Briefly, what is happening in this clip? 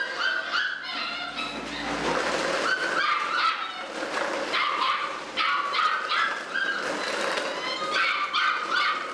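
A litter of young Belgian Malinois puppies yipping, barking and whining together: many short overlapping calls in quick succession.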